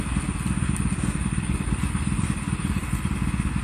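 A small engine running steadily in the distance: a low, even rumble, with a faint steady high tone above it.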